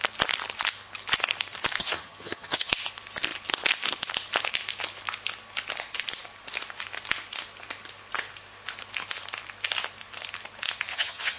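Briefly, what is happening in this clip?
Crinkly plastic snack-bar wrapper being crumpled and twisted between the fingers: a dense, unbroken run of irregular crackles.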